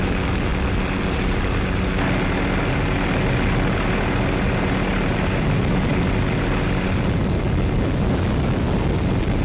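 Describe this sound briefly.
Helicopter in flight, its turbine engine and rotor running steadily with a constant hum of several even tones.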